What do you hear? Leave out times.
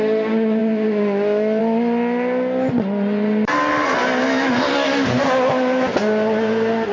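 Rally cars on a tarmac special stage passing one after another, engines revving high and rising and falling in pitch as they change gear, brake and accelerate through the corners.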